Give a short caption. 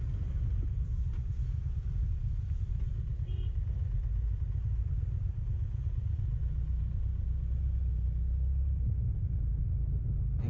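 Motorcycle riding along through traffic: a steady low rumble of wind and engine on the bike-mounted camera's microphone.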